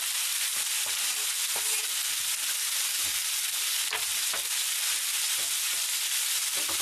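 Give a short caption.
Chopped onion, celery and minced meat sizzling steadily in oil in a frying pan over high heat.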